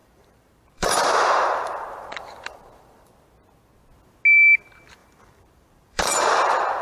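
Two single .45 ACP pistol shots about five seconds apart, each trailing off in a long echo. Between them a shot timer gives one short, high start beep, and the second shot follows about a second and a half after it.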